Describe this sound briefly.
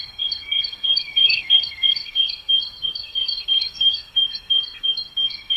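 Songbirds singing in the tree canopy.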